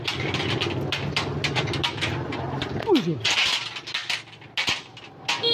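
Corrugated metal roofing sheets clattering and scraping as they are handled and stacked: a run of irregular clicks and knocks over a low steady hum. A brief falling pitched sound comes a little past two and a half seconds in.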